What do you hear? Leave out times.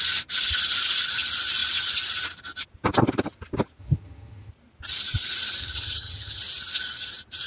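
An Apex-format sharpening stone being lapped flat in circles on a gabbro granite plate with wet abrasive grit, the rough-flattening stage.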